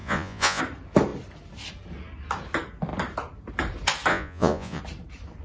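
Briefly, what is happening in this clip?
Table tennis rally.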